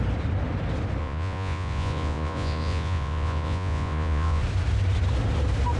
Basbellain, Luxemburg - Basbellain, evening atmosphere in the fields
Abendstimmung an einem milden Sommerabend. Vogelstimmen, entfernte Geräusche von Kühen und Schafen, Windbewegungen in den Büschen.
In der Ferne die Glocke der Kirche. Es ist 21:30 Uhr
Atmosphere during a mild summer evening. Bird voices, distant cow and sheep sounds, wind movements in the nearby bushes. In the distance the church bell. It is 9.30 p.m. A motorbike
is passing by.
Luxembourg, 4 August 2012